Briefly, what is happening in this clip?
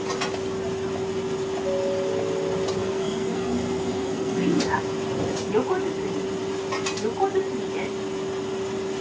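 Bits of a bus driver's voice over a steady hum inside a city bus.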